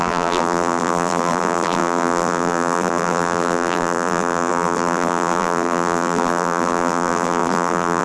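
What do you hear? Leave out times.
Steady chorus of cicadas buzzing over the constant rush of swift river water.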